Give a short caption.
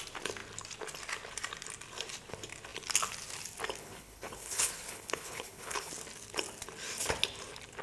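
Close-miked eating: biting and chewing food, with many irregular sharp crunchy clicks and mouth sounds.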